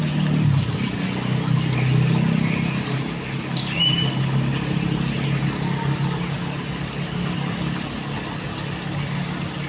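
Outdoor riverside ambience: a steady low rumble under a thin, steady high-pitched hum, with a single short bird chirp about four seconds in.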